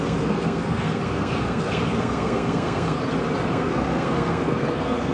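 Steady loud rumble of a gas burner flame under an iron kadai, with peanut pakodi frying in the hot oil.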